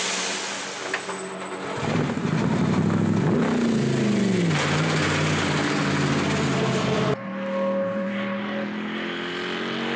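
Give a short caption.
GT race car engines at full throttle, in a series of short shots.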